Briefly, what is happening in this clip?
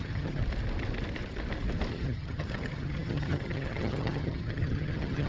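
Wind rushing over a GoPro Hero 7's microphone as a Marin Alpine Trail Carbon 2 mountain bike descends dirt singletrack at speed.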